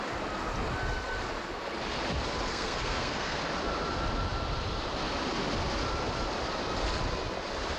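Fast whitewater of a river in spate, rushing and splashing close around a kayak, with low buffeting on the microphone.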